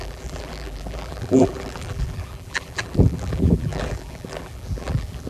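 Hoofbeats of a horse moving across soft arena dirt: dull, irregular thuds with a few sharper clicks in the second half. There is one short voiced "mm" about one and a half seconds in.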